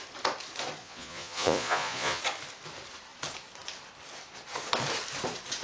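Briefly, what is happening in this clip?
Large foil-lined cardboard panels of a CooKit-style solar cooker being turned and refolded by hand: irregular scraping, rustling and flapping of cardboard as its tabs are changed over.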